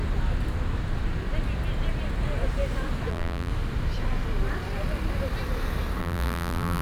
in the Large collection of residential areas, traffic sound, Several women are chatting, Binaural recordings, Sony PCM D100+ Soundman OKM II